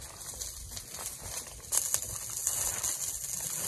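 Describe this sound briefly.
Rain pattering steadily on a tarp shelter, with the crinkle of a nylon rain poncho as the wearer moves.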